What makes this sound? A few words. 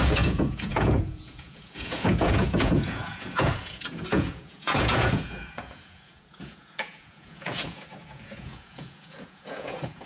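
draining coolant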